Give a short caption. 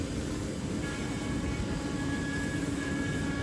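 Router spindles of a four-axis CNC tenoning machine running with a steady whine while cutting tenons in wood blanks.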